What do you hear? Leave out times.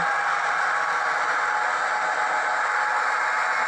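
Roco H0-scale model of a PKP ST44 diesel locomotive running slowly, its motor and gears giving a steady whirring hiss.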